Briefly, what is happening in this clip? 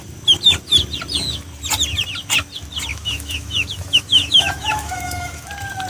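Young chickens peeping over and over in short high chirps while they peck food from a shared bowl, with sharp taps of beaks against the bowl.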